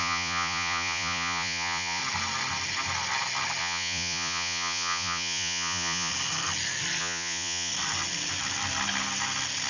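Handheld rotary carving tool running steadily with a pointed burr grinding into the wood of a carved fish, a high motor whine with an uneven rasp as the burr bites.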